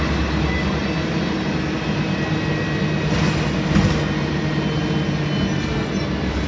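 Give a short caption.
Scania L113CRL bus's six-cylinder diesel engine running steadily, heard from inside the passenger cabin together with the bus's general cabin noise.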